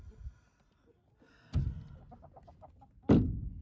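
Two sharp knocks about a second and a half apart, the second the louder, with hens clucking faintly between them.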